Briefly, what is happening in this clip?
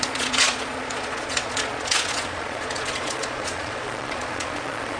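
Clear plastic wrapping crinkling and crackling in short irregular clusters as a RAM module is unwrapped by hand, over a steady background hiss and faint hum.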